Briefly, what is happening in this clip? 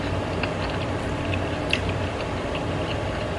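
Soft chewing of a bite of hearts of palm close to the microphone: small, scattered mouth clicks over a low steady hum.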